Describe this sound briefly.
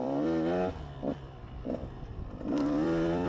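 A KTM 125 SX two-stroke motocross bike's single-cylinder engine being ridden wide open in repeated bursts of throttle. Its pitch climbs and falls in wavy sweeps, with quieter off-throttle stretches between the bursts.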